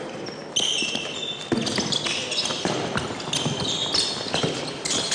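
Handball drill on a sports hall floor: indoor shoes squeaking in short high chirps as players cut and brake, with handballs thudding and being caught. A sharp slap about half a second in is the loudest sound.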